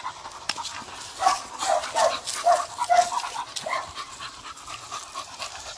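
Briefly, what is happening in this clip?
A beagle panting, with many short, irregular breath sounds.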